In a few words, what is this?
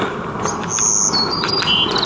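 bird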